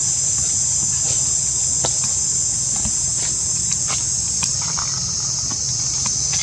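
Steady, high-pitched insect chorus drones without a break, with a few light clicks scattered through it.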